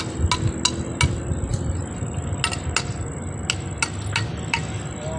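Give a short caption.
Small hammer tapping a fired clay roof tile.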